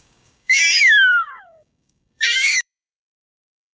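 Female puma (mountain lion) giving its scream-like mating call: one long call that starts high and slides down in pitch about a second in, then a shorter, steadier call about two and a half seconds in.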